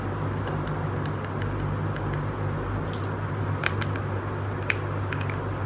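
Small plastic toy kitchen pieces clicking and tapping as they are handled: a scatter of light clicks, with two sharper ones about four and five seconds in, over a steady low hum.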